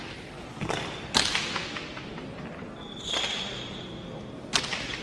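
Hard pelota ball cracking sharply off a bare hand and the frontón walls during a hand-pelota rally, several separate echoing smacks with the loudest about one and a half seconds in. A brief high squeak comes in the middle.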